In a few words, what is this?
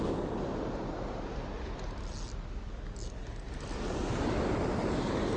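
ocean waves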